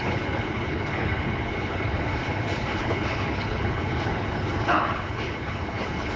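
Steady low rumble of a moving vehicle, with a brief louder sound about four and a half seconds in.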